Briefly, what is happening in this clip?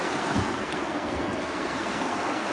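Steady rushing of a stream of running water, even and unchanging throughout, with a few faint clicks.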